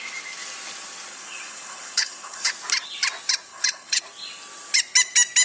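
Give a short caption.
Pileated woodpecker calling.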